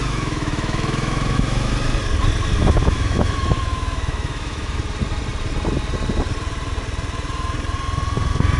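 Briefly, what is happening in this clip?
Car engine running with revs rising and falling while driving a rough off-road track, with a few knocks from bumps.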